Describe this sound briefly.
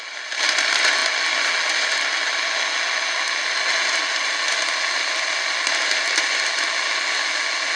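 Shortwave static from the KNSTAR RX-608ACW portable radio's speaker.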